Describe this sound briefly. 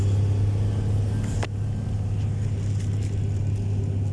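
Engine and road noise heard from inside a moving vehicle's cabin.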